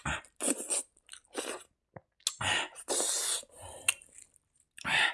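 A man chewing a mouthful of hand-fed rice and mashed side dish with his mouth open, in short, irregular wet smacking bursts.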